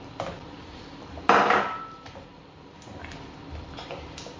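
Wooden spoon stirring thick soup in a metal pot and knocking against it: one loud knock about one and a half seconds in that rings briefly, then several lighter knocks.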